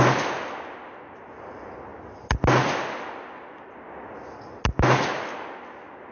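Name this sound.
rifle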